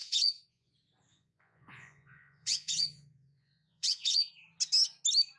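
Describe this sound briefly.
Caged crimson sunbird giving sharp, very high chip calls, singly and in quick clusters of two to four.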